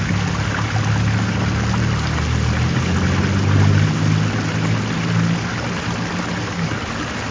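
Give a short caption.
Steady running water, trickling like a small stream, with low sustained notes underneath.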